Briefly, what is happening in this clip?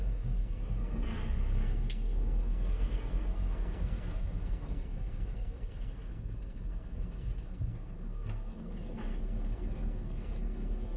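Ambulance siren wailing.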